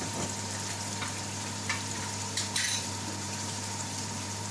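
Tomato curry sizzling and bubbling in an aluminium pot on a gas hob, a steady hiss with a few small pops, over a steady low hum.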